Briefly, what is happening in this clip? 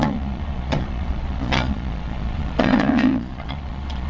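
Diesel semi-truck engine idling steadily.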